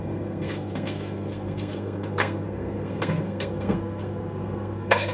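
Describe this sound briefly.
Metal tongs clinking and scraping against a nonstick frying pan and trays as cooked chicken strips are lifted out, with irregular sharp clicks.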